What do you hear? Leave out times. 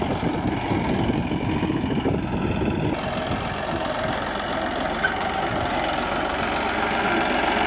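Massey Ferguson 9500 tractor's diesel engine running steadily under load while pulling a cultivator through dry field soil.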